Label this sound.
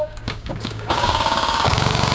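airsoft gun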